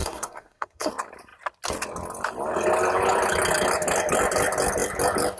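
Handheld gas leaf blower being pull-started: a few short cranking pulls with gaps between them, then the engine catches about one and a half seconds in and runs loud and steady.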